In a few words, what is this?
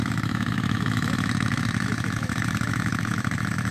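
model aircraft engine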